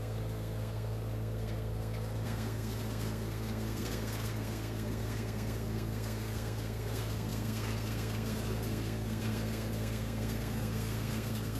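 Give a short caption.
Tractor-driven multi-crop side-basket thresher running under load while threshing groundnuts: a loud, steady mechanical hum with a strong low drone.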